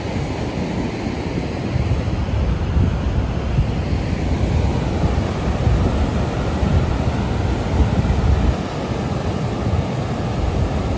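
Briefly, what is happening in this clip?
River in spring flood rushing white over and below a dam: a steady, loud rush of falling water, with uneven low gusts through it.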